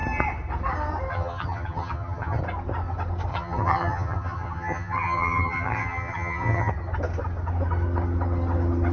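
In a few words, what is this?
rooster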